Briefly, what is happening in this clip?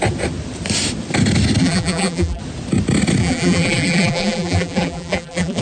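Graphite pencil scratching across paper in short, uneven strokes as lines are drawn.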